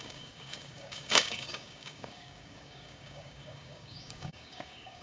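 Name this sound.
footsteps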